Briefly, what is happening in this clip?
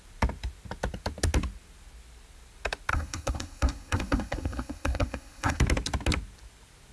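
Typing on a computer keyboard: quick runs of key clicks in about six bursts, with short pauses between them.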